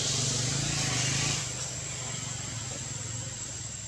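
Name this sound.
vehicle engine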